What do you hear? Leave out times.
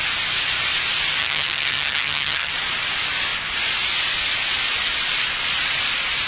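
Steady hiss of an old lecture recording's background noise with no one speaking, with a faint low hum underneath.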